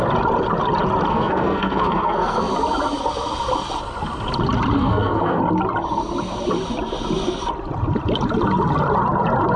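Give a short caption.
Scuba diver breathing through a regulator underwater.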